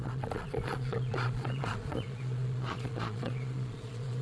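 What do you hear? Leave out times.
Honeybees humming steadily around an open beehive.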